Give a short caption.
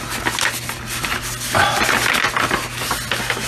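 Paper rustling as a manila envelope is handled and opened.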